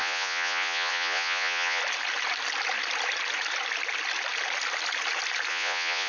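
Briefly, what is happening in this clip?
Steady trickling and splashing of water running down the stone steps of a pondless garden waterfall into a shallow rocky stream.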